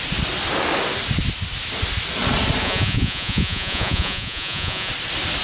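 Compressed-air spray gun with a gravity-feed cup spraying clear coat onto a carbon fiber motorcycle part, a steady loud hiss of air and atomised clear that starts abruptly just after the start. This is a second coat of clear, laid on to bury fisheye cratering in the first.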